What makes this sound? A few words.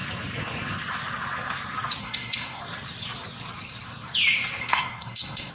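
ambience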